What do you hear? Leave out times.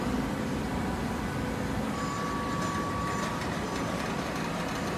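Automatic horizontal hydraulic baler and its feed conveyor running: a steady mechanical drone with several steady hums, and a higher whine that comes and goes.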